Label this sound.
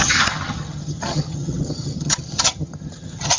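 shotgun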